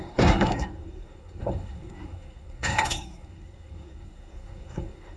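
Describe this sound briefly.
Kitchen clatter.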